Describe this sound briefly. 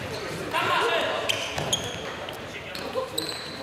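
Futsal being played on a wooden sports-hall floor: the ball being kicked and bouncing, shoes squeaking, and players calling out to each other, all echoing in the large hall.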